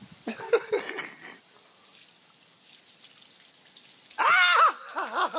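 Garden hose spraying water that splatters faintly onto patio stones. A short vocal sound comes about half a second in, and near the end a woman cries out "Ah!" as the spray reaches her.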